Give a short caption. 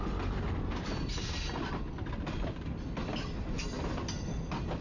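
Passenger train wheels rolling over points and rail joints as the train crosses from one main line to the other. A steady low rumble is broken by irregular sharp clacks and knocks throughout.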